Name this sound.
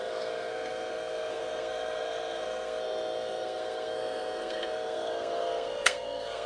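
impact wrench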